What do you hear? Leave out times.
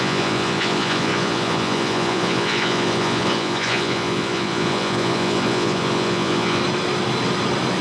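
Engine running steadily, a hum with several fixed tones.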